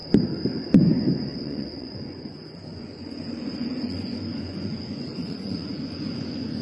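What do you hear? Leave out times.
Distant aerial fireworks shells bursting.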